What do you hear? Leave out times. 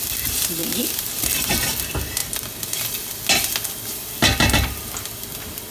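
Grated garlic and chili pepper sizzling in olive oil in a stainless steel sauté pan while a silicone spatula stirs them.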